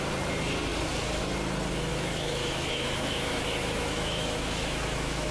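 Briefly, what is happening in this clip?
Steady city street background: a constant low rumble and hum of traffic and engines, with no sudden events.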